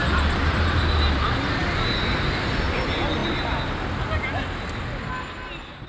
Ville Nouvelle, Tunis, Tunesien - tunis, place du 14 januar 2011
At the place du 14 januar 2011, a big traffic circle, on an early afternoon.
The sound of dense street traffic and the whistles of two policemen.
international city scapes - social ambiences and topographic field recordings